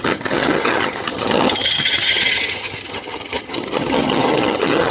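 Dry chickpeas being poured from a plastic packet into a steel bowl: a dense, continuous rattle of many small hard clicks.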